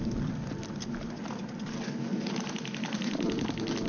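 Airsoft rifle firing on full auto, starting about two and a half seconds in: a rapid, even run of sharp clicks that carries on past the end.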